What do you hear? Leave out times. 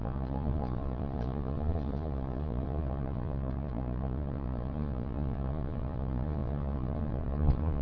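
Car driving, heard as a steady low road rumble.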